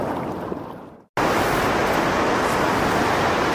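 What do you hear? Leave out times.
Steady rushing noise of river water.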